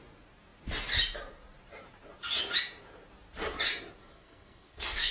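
Four short animal calls, each well under half a second, about a second and a half apart.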